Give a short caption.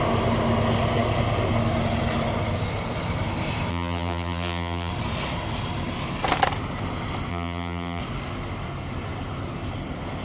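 CSX diesel locomotives passing at the head of an autorack freight train.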